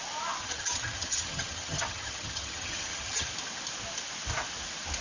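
Light, sharp metallic clicks, about six at irregular intervals, as piston rings are handled and turned on an aluminium piston.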